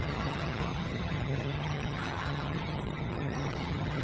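Gentle surf washing onto a sandy beach from a calm sea, with wind rumbling on the microphone. One sharp click a little before the end.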